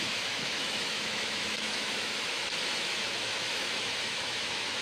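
Wakeboard boat running past at speed: a steady rush of water from its hull and wake, with a faint low engine hum underneath. A single sharp click nearly two and a half seconds in.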